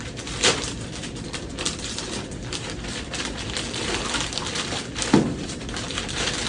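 Crinkling of clear plastic sterile supply packaging being handled and peeled open, with two sharper crackles, about half a second in and again later.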